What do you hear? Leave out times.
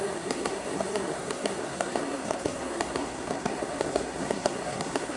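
Pulsed TIG (GTAW) welding arc from a Miller Dynasty 280 on DC negative at up to 170 amps.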